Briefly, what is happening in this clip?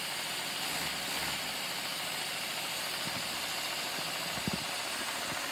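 Lego V8 vacuum engine running steadily: a fast plastic clatter of pistons and valves over a steady hiss of rushing air.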